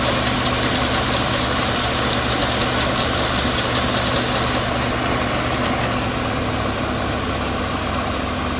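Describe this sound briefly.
Kartar combine harvester's diesel engine and threshing machinery running steadily while the unloading auger discharges rice grain.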